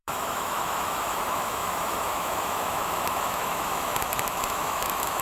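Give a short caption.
Heavy tropical rain pouring steadily, heard from behind a cafe window.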